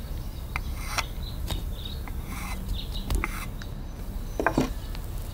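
A few soft scrapes and light taps of a spatula scooping icing out of a bowl and spreading it over a cake.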